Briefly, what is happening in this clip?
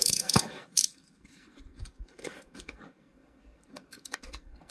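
Product packaging being opened and handled by hand.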